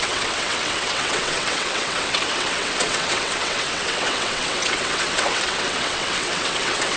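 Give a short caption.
Rain falling steadily: an even hiss with many scattered, sharper drop hits.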